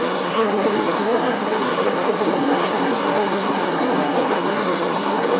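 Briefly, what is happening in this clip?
Helicopter in flight, heard from inside the cabin: a steady, loud drone of engine and rotor with a low hum holding a few steady tones.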